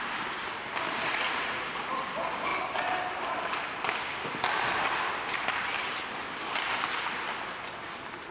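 Ice hockey in play in an indoor rink: skate blades scraping the ice and a steady din of play, with a few sharp knocks of stick, puck or boards, the clearest about halfway through, and spectators talking in the background.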